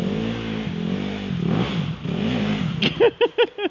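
Enduro dirt bike engine revving up and down unevenly as it is ridden slowly over rocks and roots. It drops away about three seconds in, and a person laughs in quick bursts near the end.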